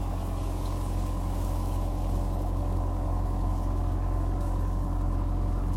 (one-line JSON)
{"title": "Kings, Subd. B, NS, Canada - Wind in maize, crows and a long approaching tractor", "date": "2015-10-15 13:39:00", "description": "Wind blows though a field of maize waiting to be harvested. The cobs are heavy. Crows call. Passing vehicles are separate events here and there is time to hear the tractor droning up the hill. As it crests the angle to its trailer changes and allows more freedom for clanking and banging.", "latitude": "45.23", "longitude": "-64.36", "altitude": "34", "timezone": "America/Halifax"}